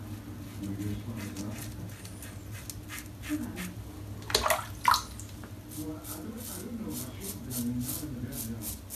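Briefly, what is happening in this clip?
Karve Christopher Bradley safety razor with a vintage Gillette Super Stainless blade scraping through lathered stubble on the chin and neck, in runs of quick crackling strokes.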